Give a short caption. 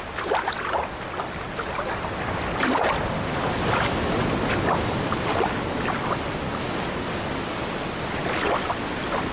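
Ocean waves: a steady wash of sea noise with irregular louder splashes of breaking water.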